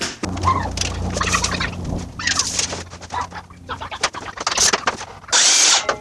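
Scattered clicks and knocks of boards and tools being handled, with a low hum in the first couple of seconds, then near the end a sudden loud burst from a DeWalt sliding compound miter saw starting up.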